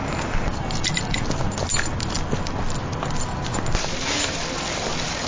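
Small metal pieces jingling in quick, irregular clinks, over a low rumble, while walking.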